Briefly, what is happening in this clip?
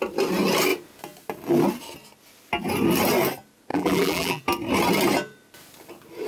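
Fine-toothed hand saw cutting a small block of wood in repeated back-and-forth strokes, with short pauses between runs of strokes.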